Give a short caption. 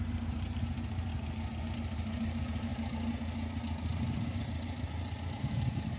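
1966 Alfa Romeo Duetto 1600 Spider's twin-cam four-cylinder engine idling steadily.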